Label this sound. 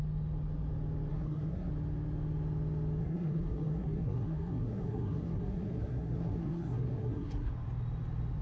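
car engine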